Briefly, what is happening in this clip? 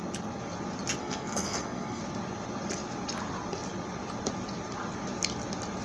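Close-miked eating of pork sisig with rice by hand: wet chewing and mouth smacks with scattered sharp clicks.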